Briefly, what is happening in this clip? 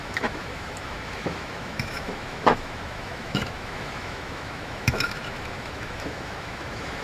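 A metal fork clinking and scraping on a ceramic plate in scattered sharp ticks, over a steady hiss of light rain on the car.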